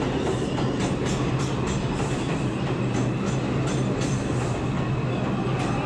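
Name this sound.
subway train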